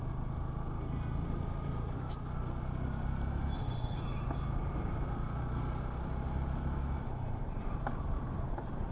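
Motorcycle riding along the road, its engine running at a steady pace with a constant low rumble and road noise.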